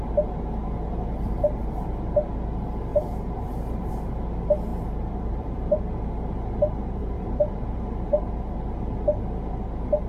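Car engine running, heard inside the cabin as a steady low rumble, with short sharp ticks about once a second at uneven spacing.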